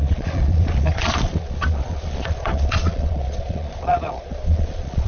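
A pry bar prying a wooden furring strip off a hoop house frame: a few sharp knocks and cracks about one and two and a half seconds in, over a steady low rumble of wind on the microphone.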